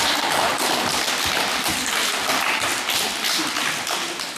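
Audience applauding, slowly dying away near the end.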